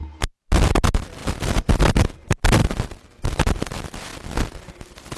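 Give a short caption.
Handling noise from a handheld microphone being moved about: loud scraping, rubbing and knocks on the mic body and cable.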